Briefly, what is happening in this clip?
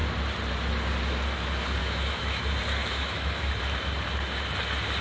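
Wind buffeting the microphone over waves washing against concrete breakwater tetrapods.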